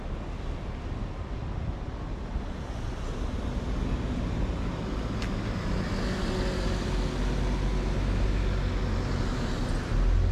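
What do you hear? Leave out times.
Road traffic: several cars passing one after another, each swelling and fading, over a steady background rumble.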